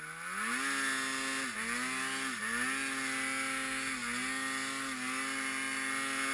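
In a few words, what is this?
snowmobile engine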